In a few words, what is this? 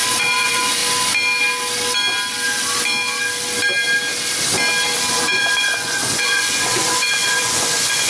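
steam locomotive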